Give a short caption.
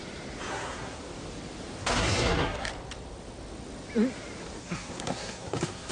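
Bursts of gunfire.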